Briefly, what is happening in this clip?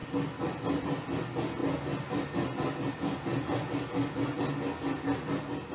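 Steam train sound.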